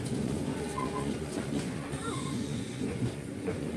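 Steady low rumble of a moving passenger train, with a few faint clicks.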